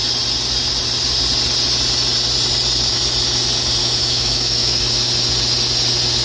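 Steady hiss with a low, even hum underneath, from an aquarium air pump and its aeration running.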